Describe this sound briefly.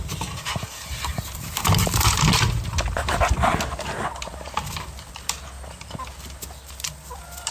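Hens moving about and pecking: scattered taps and clicks.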